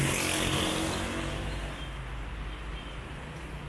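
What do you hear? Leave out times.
City street traffic: cars and motorcycles driving past one after another over a steady engine rumble.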